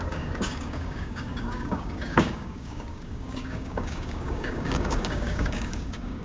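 Plastic-sleeved pages of a ring-bound menu being handled and flipped: scattered clicks and rustles, with one sharp snap about two and a half seconds in, over a steady low rumble.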